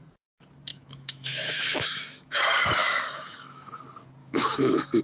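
A man breathing out heavily twice, long hissy exhales like sighs, with a small click between them and a faint steady hum underneath.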